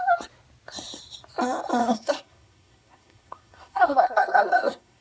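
Small shaggy terrier-type dog whining in short bursts, four in all, the longest about three and a half seconds in. It is begging for its meal.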